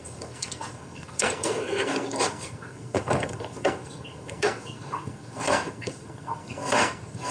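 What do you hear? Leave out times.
Kitchen knife slicing potato thin on a plastic cutting board.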